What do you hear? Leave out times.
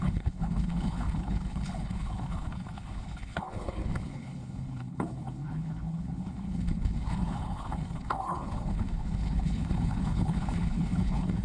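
Handling knocks on a GoPro action camera.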